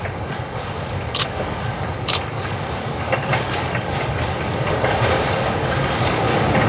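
Two-foot narrow-gauge steam train approaching through the woods: a steady low rumble that grows louder over the last couple of seconds, with a few sharp clicks in the first half.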